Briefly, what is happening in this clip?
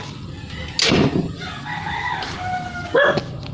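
Roosters crowing again and again, with chickens clucking, over scattered sharp clicks and knocks.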